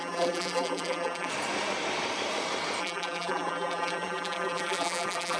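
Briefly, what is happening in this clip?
Radio-controlled model tipper trucks driving, a steady mechanical whirring and rattling of their drives and gearboxes.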